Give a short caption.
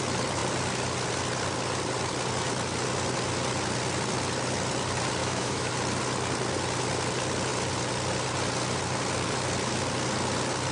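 The Rolls-Royce Merlin V-12 engines of a de Havilland Mosquito running steadily on a ground run, propellers turning, with an even low pulse under the drone.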